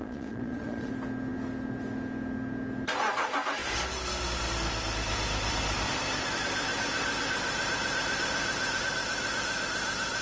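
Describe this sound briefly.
A steady hum.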